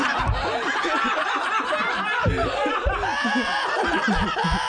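Two men laughing together, their laughs overlapping.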